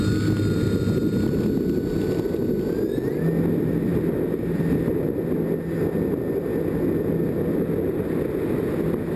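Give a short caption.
Twin motors and propellers of a radio-controlled model plane, heard from the onboard camera.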